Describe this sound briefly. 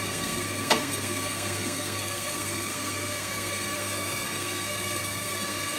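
Desktop 3D printer's stepper motors driving the axes to their home positions.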